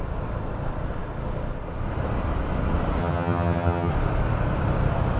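KTM 390 Duke single-cylinder motorcycle engine running while riding slowly in traffic, under a steady noise of surrounding traffic. The hiss grows a little brighter about one and a half seconds in.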